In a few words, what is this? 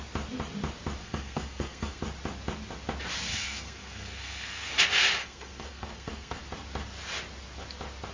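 coloured pencil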